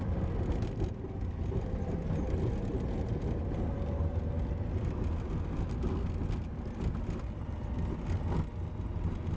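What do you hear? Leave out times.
Jeep driving along a rough dirt trail: a steady low engine and tyre rumble with a faint engine tone that wavers slightly in pitch, and scattered clicks and knocks over the bumps.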